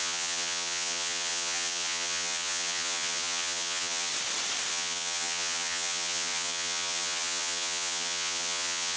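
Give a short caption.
Steady, unbroken rushing hiss of high-speed airflow over a camera mounted on a jet's wing in flight, with no distinct engine tone standing out.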